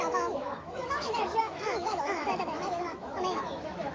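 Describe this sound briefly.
Several voices talking at once in lively chatter, with pitches rising and falling.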